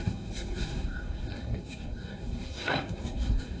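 Wooden sticks knocking on stone paving: a couple of light knocks at the start and one sharper knock about three seconds in.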